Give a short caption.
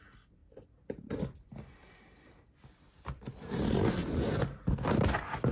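Small blade of a Swiss Army knife cutting open a cardboard shipping box, in several short scraping strokes with pauses between them.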